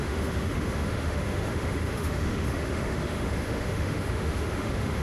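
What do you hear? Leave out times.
Steady Boeing 787 cockpit noise in the climb: a constant rush of airflow and air conditioning over a low rumble, with a few faint clicks.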